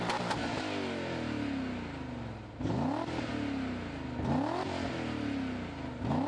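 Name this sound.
car exhaust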